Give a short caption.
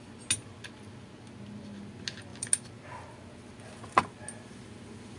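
Jigsaw parts being handled during reassembly: a few sharp clicks and clacks of the plastic housing and small metal parts knocking together.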